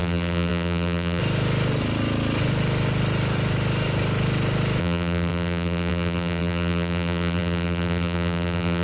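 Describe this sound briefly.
Pressure washer running steadily while spraying foam through an MTM foam cannon: a steady buzzing hum from the pump and motor under the hiss of the spray, the hum briefly changing a few times.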